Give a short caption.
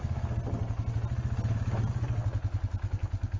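4x4 ATV quad engine running as it pulls a small wooden utility trailer, a steady low-pitched putter with a few clunks.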